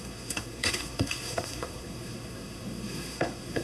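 Metal fork mashing and stirring avocado in a plastic container: irregular light clicks and taps of the fork against the plastic, about eight in four seconds.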